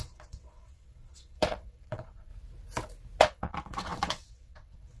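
Double-sided tape and card being handled: a series of sharp crackles and taps, with a longer crackling stretch a little past halfway, as the tape is unrolled, cut and pressed onto a paper flap.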